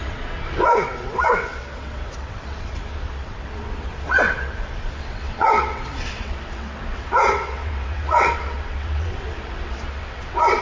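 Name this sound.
cat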